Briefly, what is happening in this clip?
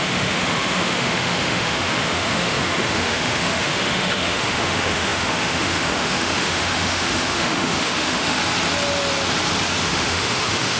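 Steady rushing of water, running on without a break.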